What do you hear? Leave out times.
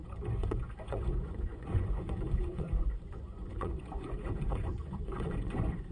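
Gusty wind buffeting the camera microphone with a low rumble, over choppy water lapping against a small boat's hull.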